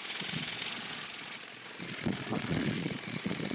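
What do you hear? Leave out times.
Playing cards taped to a BMX bike flapping against the spinning spokes as it is pedalled over gravel: a rapid, steady clatter that sounds like a motorcycle engine.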